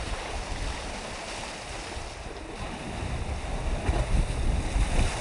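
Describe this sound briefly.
Wind buffeting the microphone over the rush of water and waves around a sailing catamaran under way. It rises and falls in gusts.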